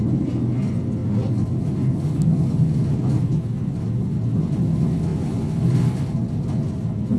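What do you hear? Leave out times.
Hino Poncho small bus under way, heard from inside the passenger cabin: a steady diesel engine drone mixed with road and body noise.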